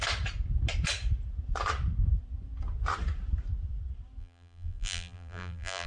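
About ten sharp clicks and snaps, irregularly spaced, from an unloaded handgun being drawn, gripped and presented during a dry draw drill, with a low rumble underneath.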